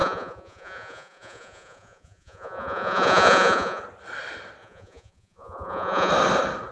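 A person breathing heavily: three long, loud breaths about three seconds apart, each followed by a shorter, fainter one.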